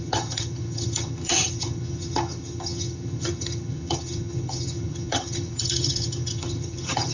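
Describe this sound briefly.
Hand screwdriver turning a receptacle's mounting screw into an electrical outlet box: faint, irregular metal clicks and scrapes.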